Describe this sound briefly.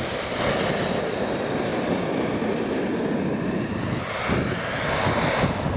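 Radio-controlled model jet's engine whining on the ground.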